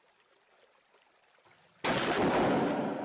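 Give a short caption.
Sutli bomb firecracker exploding in shallow river water.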